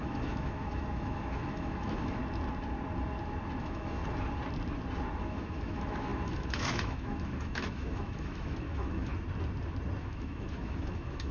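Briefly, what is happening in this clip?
Two-axle museum tram running along the track, heard from the cab.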